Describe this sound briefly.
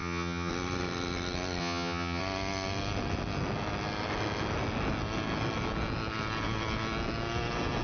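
Mini chopper's small engine running under way, its pitch shifting as it changes speed.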